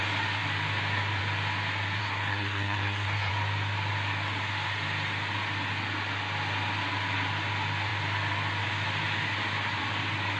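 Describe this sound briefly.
Arm-type marble polishing machine running, its rotating polishing head working over marble slabs in the chemical polishing stage. A steady low motor hum sits under the even hiss of the pad rubbing the stone.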